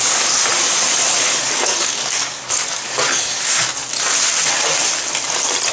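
Polystyrene packing peanuts rustling and shifting in a cardboard box as a hand digs through them, with a few sharp crackles at irregular moments.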